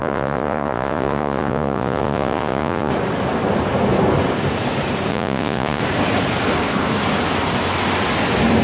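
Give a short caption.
Thunder.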